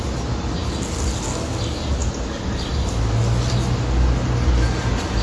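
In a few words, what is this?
rumble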